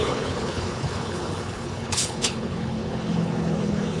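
Steady roadside street noise with the low hum of traffic, and two light metal clinks of cooking utensils a quarter-second apart a little over two seconds in.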